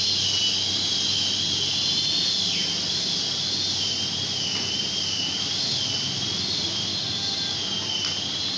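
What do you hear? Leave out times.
A steady high hiss of compressed air with a wavering whistle in it, with a few light knocks of boards being handled.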